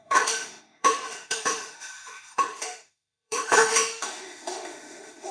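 Metal spatula knocking and scraping against a steel wok and a stainless steel bowl: a string of irregular metallic clangs, each with a short ring.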